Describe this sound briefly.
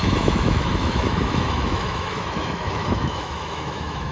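Mack MRU rear-loader garbage truck's engine running as the truck moves slowly, with a rough low rumble.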